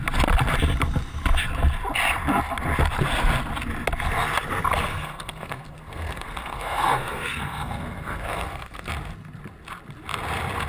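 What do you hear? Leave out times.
Underwater sound of a scuba diver breathing through a regulator: several rushes of exhaled bubbles.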